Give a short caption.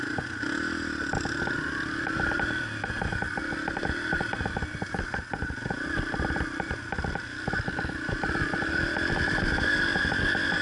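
Dirt bike engine running under way, the rider working the throttle.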